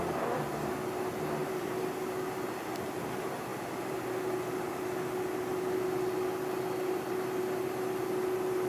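The General Electric CF6 turbofan engines of a Boeing 747-400, heard inside the cabin, run steadily at low power as the jet taxis. The sound is an even hum with one held mid-pitched tone and no spool-up.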